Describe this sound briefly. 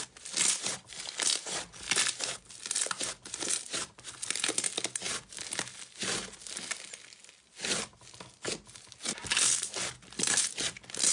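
Hands squeezing and kneading a thick purple slime, giving a dense, fast run of crackling pops and squishes.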